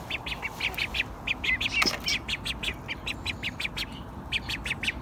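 Baby ducks peeping: a rapid, steady stream of short, high calls, several a second, with a single click about two seconds in.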